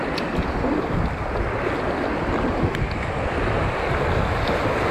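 Rushing river water of a whitewater rapid around a kayak, mixed with wind noise on the microphone; the rush grows louder toward the end as the kayak moves into the rough water.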